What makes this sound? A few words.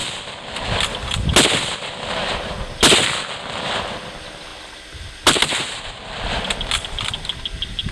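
gunshot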